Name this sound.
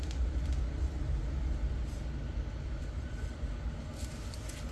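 rumble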